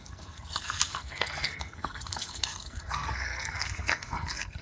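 Cloth rustling and scraping against the camera's microphone as it is carried pressed to a shirt, with scattered light clicks and crackles, several of them about four seconds in.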